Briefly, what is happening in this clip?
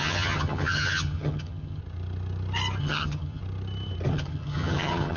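Semi truck's diesel engine running at low revs, heard from the cab.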